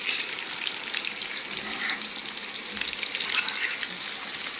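Fish koftas deep-frying in hot oil in an iron kadai: a steady crackling sizzle with many small pops.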